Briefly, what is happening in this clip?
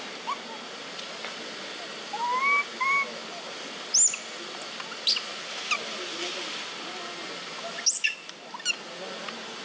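Long-tailed macaque calls.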